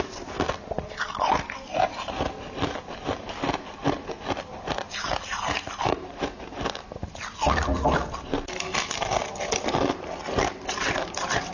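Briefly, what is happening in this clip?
Close-miked crunching of white, snow-like ice being bitten and chewed. It is a dense, unbroken run of crisp crackling crunches.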